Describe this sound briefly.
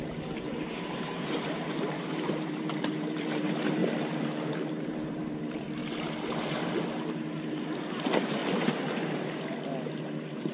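Small waves washing against the rocks of a harbour breakwater, over a steady engine drone.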